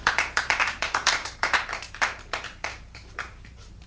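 A small audience applauding at the end of a poetry reading: separate hand claps, thick at first, then thinning out and dying away about three and a half seconds in.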